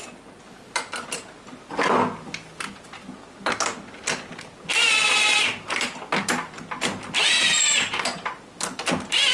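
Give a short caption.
A few small metal clicks as the head stud nuts and socket are fitted.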